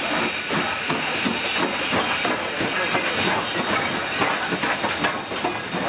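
Steam locomotive No. 90, a 2-10-0, and its tender passing at close range: steam hissing over a steady run of clanks and knocks from the running gear and the wheels on the rails.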